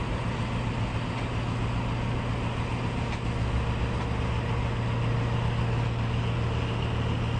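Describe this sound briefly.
Diesel-hauled passenger train running slowly, heard from an open coach window: a steady low engine drone mixed with wheel and track noise, and a faint high whine that slowly rises in pitch.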